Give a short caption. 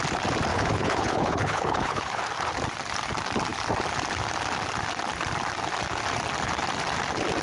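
Heavy rain falling steadily on a flat, wet concrete roof.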